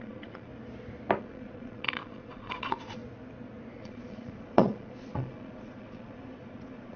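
Small hard objects being handled: a few sharp clicks and knocks, some in quick little clusters, the loudest about four and a half seconds in, over a steady low hum.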